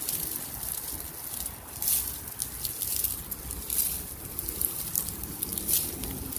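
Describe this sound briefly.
Wind rumbling steadily on the microphone, with scattered sharp ticks and crackles of ice coating on pine needles as the icy branches are grabbed and shaken.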